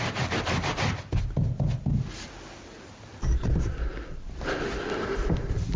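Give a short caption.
Someone cleaning up a spill: irregular rubbing and wiping with scattered knocks and clunks of things being handled.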